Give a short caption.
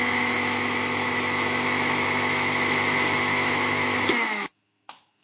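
Electric mixer-grinder motor running at full speed, grinding spices in a small glass grinder jar.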